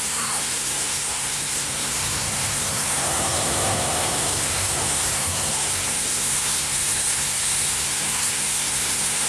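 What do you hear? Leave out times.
Tall, narrow waterfall pouring down a rock cliff: a steady, hissing rush of falling water.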